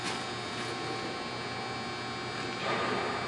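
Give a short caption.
Steady electrical hum.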